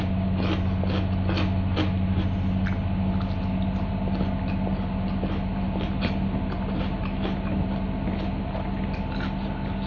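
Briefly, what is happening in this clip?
Close-up eating sounds: chewing and biting on mouthfuls of rice and salted fish, with many small wet mouth clicks and some crunching, over a steady low hum.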